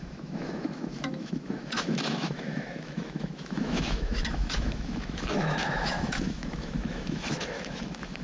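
Crampons kicking into frozen snow on a steep descent: irregular sharp impacts, some in quick clusters.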